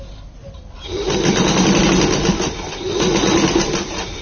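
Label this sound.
sewing machine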